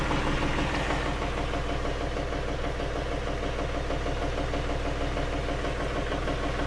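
Valmet 505 tractor's diesel engine running steadily at idle.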